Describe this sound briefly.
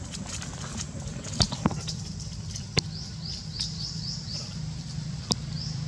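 Short, high chirping calls repeated in quick runs, with a few sharp clicks.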